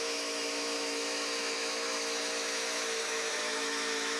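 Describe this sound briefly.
Modified four-wheel-drive pulling truck's engine running hard at high revs as it drags a weight-transfer sled down a dirt track.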